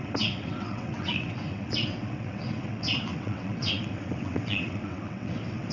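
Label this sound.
parrot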